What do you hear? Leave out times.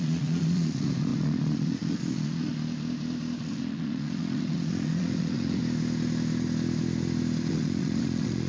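2006 Honda CBR600RR inline-four engine breathing through a Yoshimura RS5 carbon-fibre slip-on muffler.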